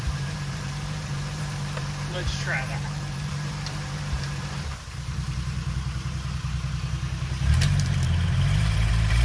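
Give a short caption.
Jeep Wrangler engine running.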